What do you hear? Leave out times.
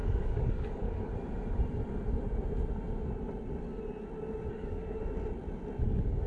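Electric skateboard riding at speed: wind buffets the helmet-mounted action-camera microphone with a heavy, uneven rumble over a steady mid-pitched hum from the board's motor and wheels.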